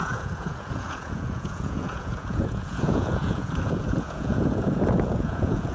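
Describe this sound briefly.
Bicycle rolling over a concrete sidewalk.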